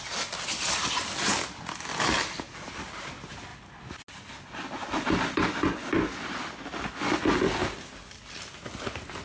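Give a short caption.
Plastic packaging bag crinkling and rustling as a blender part is unwrapped from its cardboard box, with cardboard handling and a few sharp knocks.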